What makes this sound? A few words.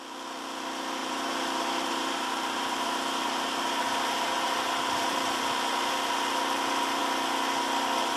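snow thrower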